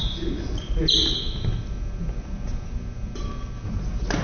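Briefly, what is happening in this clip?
Badminton rally in a large hall: a few sharp racket strikes and high squeaks of court shoes on the wooden floor.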